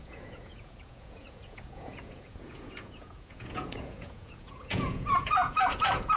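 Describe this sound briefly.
Chicken clucking.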